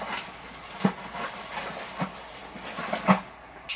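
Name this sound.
rummaging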